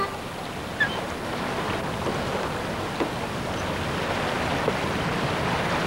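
Steady rush of wind and sea waves, with a faint knock about a second in and another about three seconds in.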